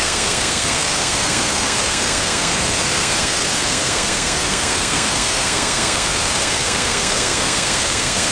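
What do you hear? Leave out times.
Television static: a steady, loud hiss of white noise, like an untuned analogue TV, unchanging throughout.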